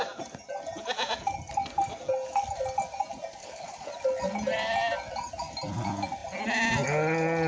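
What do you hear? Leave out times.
Bells on a grazing flock of sheep and goats ring continually. Bleats come now and then.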